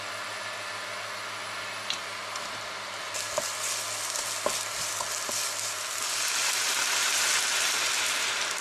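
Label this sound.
knife chopping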